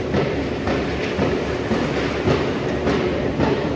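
Plywood factory machinery running: a steady low hum with a faint steady tone, and irregular clanks and knocks about every half second to a second.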